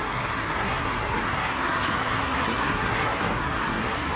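Jet engines of a Boeing 777-300ER (GE90s) running as the airliner rolls along the runway: a steady, even rushing noise with no change in level.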